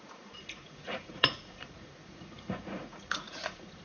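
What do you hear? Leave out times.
Irregular light clinks, taps and knocks of a ceramic bowl and kitchenware being handled.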